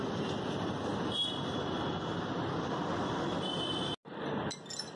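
Steady rumble of road traffic with a faint high whine, cut off abruptly about four seconds in, followed by a few sharp clicks.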